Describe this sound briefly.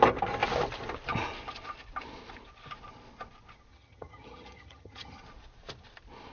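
Scattered clicks, knocks and rustling of hands working on small car parts.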